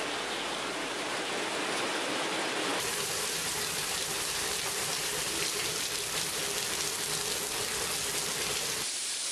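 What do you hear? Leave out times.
Rain falling, a dense steady hiss whose character changes abruptly several times, as the sound cuts from one rain recording to another.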